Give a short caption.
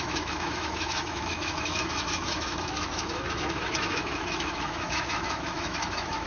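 Tractor's diesel engine running steadily, with a constant fast mechanical rattle and hiss.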